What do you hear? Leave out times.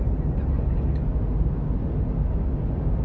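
Steady low road and engine rumble inside a 1-ton refrigerated box truck cruising at highway speed through a tunnel, with scattered small clicks and rattles.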